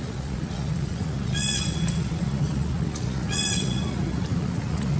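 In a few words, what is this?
animal call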